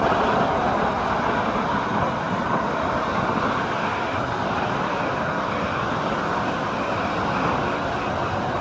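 Steady road traffic noise: cars driving past on a busy multi-lane road, a continuous rush of tyres and engines.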